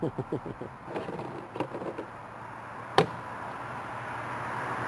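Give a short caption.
A few short voice-like sounds.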